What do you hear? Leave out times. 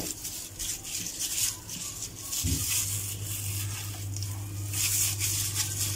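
Chicken pieces being rubbed with thick yogurt marinade by a hand in a plastic glove: soft, irregular wet squishing and rubbing, over a steady low hum.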